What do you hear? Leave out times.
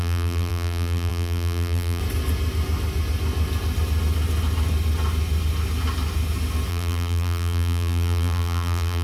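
Small lathe motor running at a steady speed with a strong low hum, spinning a pen blank on a mandrel. A faint soft rubbing comes and goes as a pad is held against the turning blank to sand or polish it.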